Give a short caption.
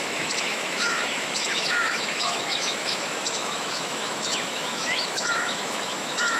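Birds chirping and calling in short notes and quick rising whistles, scattered through, over a steady high-pitched hum.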